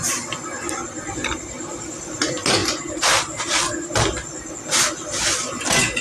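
Scattered light knocks and clatters of kitchen utensils as an iron tawa is handled on a gas stove during roti making, over a faint steady hum.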